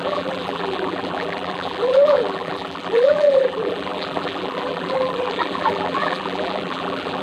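Heavy rain falling steadily on a swimming pool and the ground around it, with a few short, wordless voice sounds from people at the pool rising and falling in pitch.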